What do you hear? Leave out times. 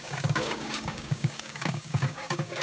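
A long metal ladle scraping and knocking against a large metal cooking pot, stirring red masala that is sizzling in hot oil.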